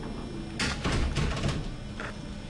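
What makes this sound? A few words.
thump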